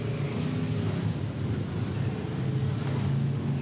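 Street stock race car engines running on a dirt oval, a steady low drone that firms into a steadier tone about three seconds in.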